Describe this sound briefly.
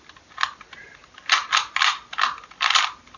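Plastic 3x3 Rubik's cube being turned quickly by hand: runs of rapid clicking and clacking as the layers snap round, broken by short pauses between runs of turns.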